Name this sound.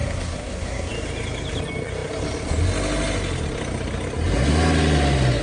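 car engine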